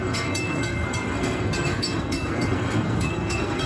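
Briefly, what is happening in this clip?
Long double-stack intermodal freight train rolling past, a steady rumble of wheels on rail. A thin steady high-pitched tone comes and goes over it.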